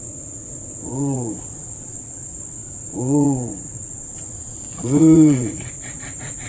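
Steady high-pitched drone of crickets. Over it come three drawn-out calls, each rising then falling in pitch, about two seconds apart, the last the loudest.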